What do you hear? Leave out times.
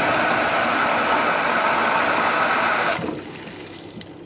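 Kitchen tap running into a coffee machine's plastic water tank, filling it with a steady splashing hiss.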